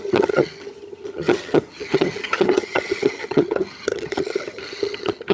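Handling noise as a camera is repositioned over a wooden table: irregular bumps, taps and rustles, over a faint steady hum.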